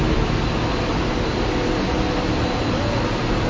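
2006 Chevy Silverado pickup engine idling: a steady low hum.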